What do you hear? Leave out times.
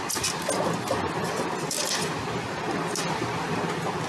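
Handling noise from taking microscope slides out of a polystyrene packing tray: a few faint, short scrapes and rubs.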